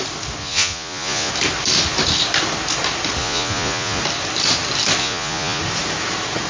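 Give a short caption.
Clicks, snaps and knocks from a Sharp LED TV's panel frame and bezel being pried apart by hand, coming at irregular intervals with a few louder snaps.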